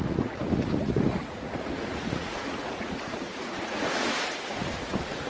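Wind buffeting the microphone over the rush of sea water along the hull of a wooden sailing whaleboat under way. A brief splashing hiss comes a little past halfway, and the wind buffeting returns near the end.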